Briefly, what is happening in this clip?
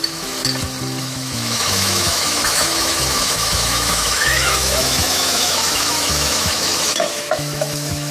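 Chopped onion sizzling as it fries in hot oil in a metal pot, stirred with a spoon.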